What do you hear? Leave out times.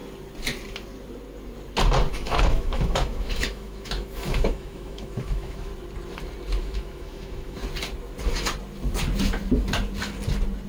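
Cats jumping onto and clambering at a wooden windowsill.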